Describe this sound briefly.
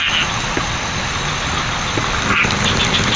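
Frogs calling.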